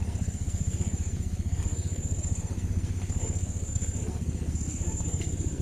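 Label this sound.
insect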